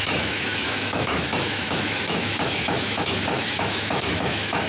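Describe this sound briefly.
Heavy butcher's cleaver chopping a rack of mutton ribs through the bone on a round wooden chopping block.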